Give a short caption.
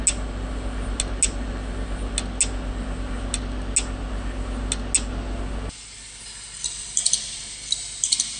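Recordings of hard disk drives after drop tests.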